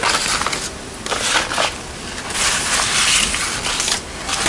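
Cardstock and paper scraps being moved and shuffled on a work table: irregular bursts of rustling and sliding, with a few light taps.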